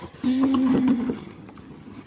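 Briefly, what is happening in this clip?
Toy box packaging being handled and pulled at while a boxed doll is worked free: scattered clicks, rustles and crinkles.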